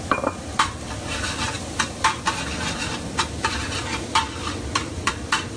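Mushrooms sizzling in butter and oil in a hot pan as onion and garlic are stirred in, with the cooking utensil clicking sharply and irregularly against the pan about twice a second.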